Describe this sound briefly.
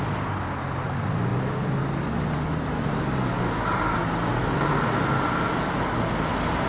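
City street traffic: cars and buses running and passing.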